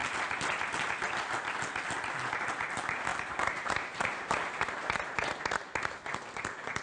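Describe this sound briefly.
Audience applauding.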